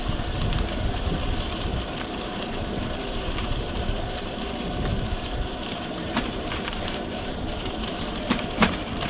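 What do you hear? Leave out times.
Electric mountain bike riding over a dirt trail: wind buffeting the microphone, a faint steady motor hum, and the crackle of tyres on dirt with scattered clicks and knocks.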